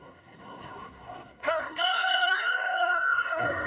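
A rooster crowing once, starting a little under two seconds in: a short opening note, then a long held note of nearly two seconds that drops away at the end.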